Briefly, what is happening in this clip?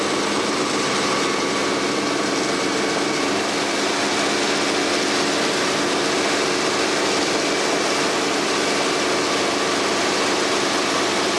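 Helicopter engine and rotor running steadily in flight, heard on board as a constant drone with a steady hum.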